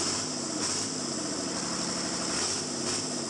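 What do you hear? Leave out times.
Caterpillar 3046 inline six-cylinder diesel engine running on a test stand, mostly at a steady idle.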